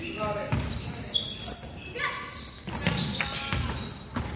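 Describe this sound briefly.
Basketball bouncing on a hardwood gym floor during play, in repeated short thuds, with players' and spectators' voices echoing in the hall.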